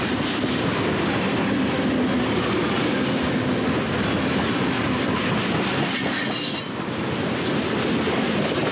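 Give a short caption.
Freight train tank cars rolling past at close range: a loud, steady noise of steel wheels on rail with a regular clacking.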